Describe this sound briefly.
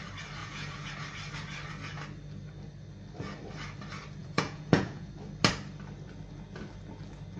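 A spoon clinking and knocking against a steel pot at irregular intervals as rice flour is stirred into boiling water.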